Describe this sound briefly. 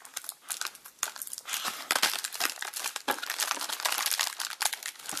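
Clear plastic bags crinkling and rustling almost continuously as hands open and handle them, sped up by fast-forwarding, with a few short breaks.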